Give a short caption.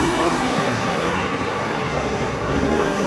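A motor vehicle's engine pulling away.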